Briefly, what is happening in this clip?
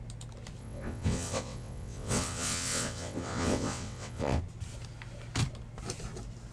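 Hands opening a 2019 Topps Tier One baseball card box and its wrapping: crinkling and tearing of wrap and cardboard.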